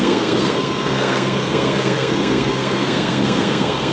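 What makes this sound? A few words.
vacuum cleaner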